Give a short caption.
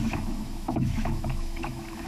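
Kayak on open sea.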